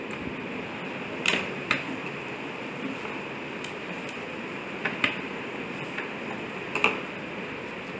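A few scattered sharp clicks and taps as the parts of a small robot car and its AA battery holder are handled on a table, over a steady hiss.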